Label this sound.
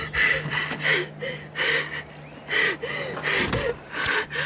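car door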